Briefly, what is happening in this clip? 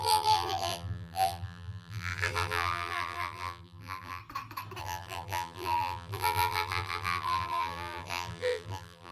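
Baby laughing in several runs of giggles, about three bursts with short pauses between them, over a steady low hum.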